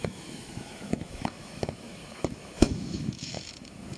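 Bright Star BS5015 'Fire Lollipop' handheld firework fountain burning: a steady hiss of spraying sparks broken by irregular sharp crackling pops, a few a second. The loudest pop comes a little before three seconds in.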